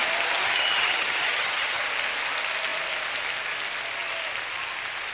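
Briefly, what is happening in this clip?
Large audience applauding, the clapping slowly dying away.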